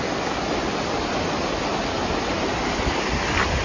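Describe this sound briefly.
Steady rushing outdoor noise with no distinct events, the kind wind or running water makes on a phone microphone while walking outside.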